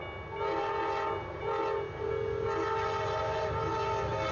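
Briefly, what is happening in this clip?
Amtrak GE P42DC passenger locomotive's air horn blowing about six blasts for a level crossing, most of them long, over the steady ringing of the crossing bell.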